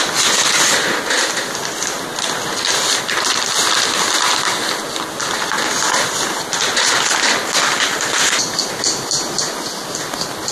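Confectioner's sugar being sifted through a metal mesh sieve over a glass bowl: a spoon scraping and tapping in the sieve, and more sugar poured in from a plastic bag, making a run of light crackling taps and rustles. The sound is thickest in the middle and thins to scattered ticks near the end.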